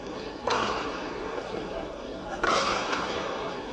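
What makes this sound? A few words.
badminton racket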